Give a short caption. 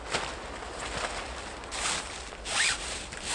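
A tarp rustling as it is handled and laid down.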